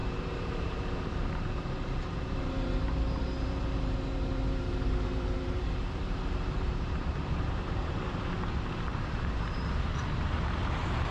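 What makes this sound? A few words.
excavator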